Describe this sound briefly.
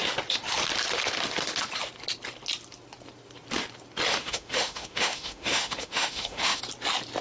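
Crinkling of a foil-lined snack pouch and its inner packets being handled, mixed with the crunching of Calbee Jagabee potato sticks being bitten and chewed.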